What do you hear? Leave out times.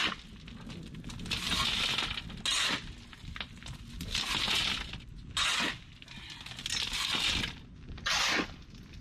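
Shovel scraping into and throwing loose aggregate, crushed stone hardcore or sand, in a steady working rhythm.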